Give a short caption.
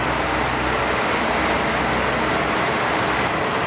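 JR Kyushu KiHa 125 diesel railcar pulling out of the platform: its diesel engine running under power as the train accelerates away, with steady rail and running noise.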